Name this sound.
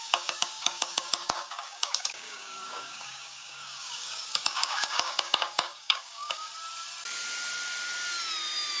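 woodworking tools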